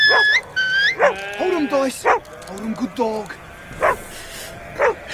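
Sheep bleating on a film soundtrack: two short, high calls rising at the end, then several overlapping bleats, with a few sharp clicks later on.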